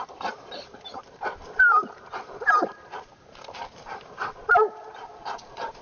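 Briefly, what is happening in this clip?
Coonhound barking treed at the foot of a tree, the bark that signals its quarry is up the tree.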